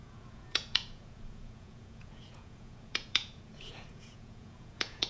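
Three pairs of sharp clicks, about two seconds apart, over a faint steady room hum.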